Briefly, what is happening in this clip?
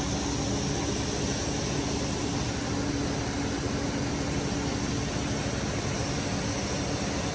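Steady outdoor airport-apron noise: a continuous mechanical drone with a steady low hum from aircraft ground equipment.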